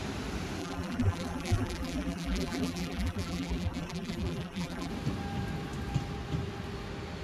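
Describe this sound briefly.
Tram running along the track.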